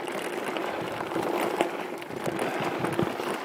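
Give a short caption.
Mountain bike riding fast down dirt and rocky singletrack: steady tyre and trail noise with frequent knocks and rattles over bumps. It is muffled and scratchy, heard through a phone microphone tucked inside a cycling jersey, with fabric rubbing against it.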